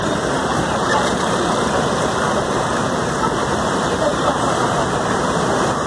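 Motor scooters running as they ride off a ferry's ramp onto the pier, heard within a steady, dense engine noise.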